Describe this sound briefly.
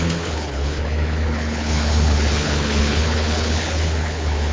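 Shark PowerDetect upright vacuum cleaner running on carpet, its motor and brushroll making a steady low hum over an even hiss as it picks up scattered sand and fluff. The pitch shifts slightly as the vacuum is pushed and pulled.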